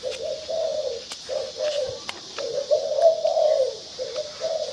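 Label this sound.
bird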